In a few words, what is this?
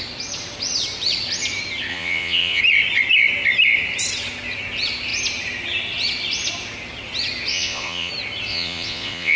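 bird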